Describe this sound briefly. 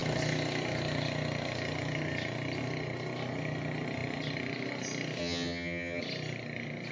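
A motor engine running steadily.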